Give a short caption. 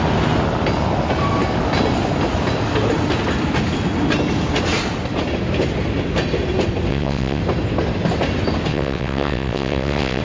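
Freight cars rolling past.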